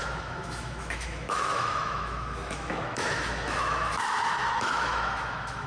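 Pickleball paddles striking a plastic pickleball in a rally: five sharp pops about a second apart, with fainter ticks of the ball bouncing on the court between them. Each hit rings on in the echo of a large indoor hall.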